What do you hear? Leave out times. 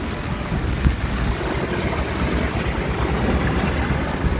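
Muddy runoff water rushing down a hillside channel in a steady rush, with wind buffeting the microphone in low rumbling gusts.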